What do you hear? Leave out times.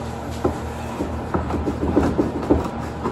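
Clamps being tightened and repositioned along a wooden bending jig, giving irregular light clicks and knocks of metal on wood, as a heat-softened vinyl plank is squeezed down around the bullnose form.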